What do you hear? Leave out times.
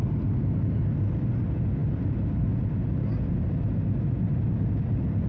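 Boeing 737-900ER cabin noise heard from a window seat over the wing during the descent: the steady, low-pitched sound of the engines and the airflow past the fuselage.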